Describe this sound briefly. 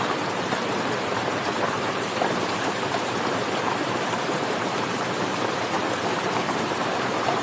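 Steady rain: an even hiss with the odd louder single drop.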